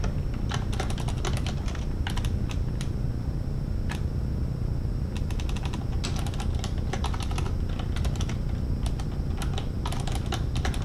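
Computer keyboard typing: quick runs of keystrokes with short pauses between them.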